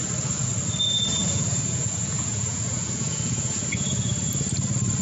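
Insects trilling faintly, short high cricket-like tones about a second in and again around four seconds, over a low steady rumble.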